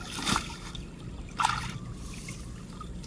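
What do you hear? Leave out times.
Shallow water trickling and sloshing around a hand-worked fish trap in field water.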